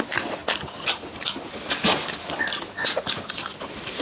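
Close-miked chewing of soft cream-filled donuts by two people: irregular mouth clicks and smacks, several a second.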